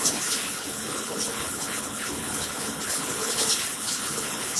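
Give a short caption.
Handheld shower head running, its spray rinsing a dog's coat and splashing against a glass shower screen: a steady hiss of water with many small splashes in it.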